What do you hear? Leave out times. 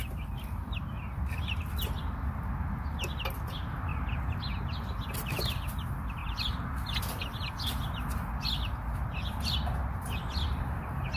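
Young chicks peeping.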